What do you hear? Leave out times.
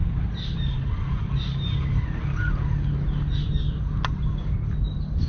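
Birds chirping in short, high, repeated calls over a steady low rumble.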